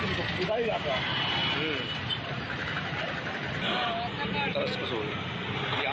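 Street traffic: motorcycles running slowly past on a broken road, with people's voices in the background.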